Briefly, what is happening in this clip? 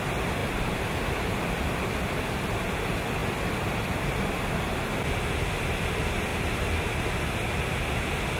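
Brasstown Falls: water rushing steadily over rock ledges and cascades.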